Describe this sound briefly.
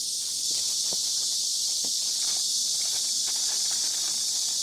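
Loud, steady chorus of cicadas, a dense high-pitched buzz.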